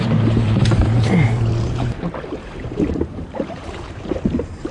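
Sea water lapping around a jet ski on open water, with scattered knocks from fishing gear being handled. A steady low hum runs for the first two seconds and then stops abruptly.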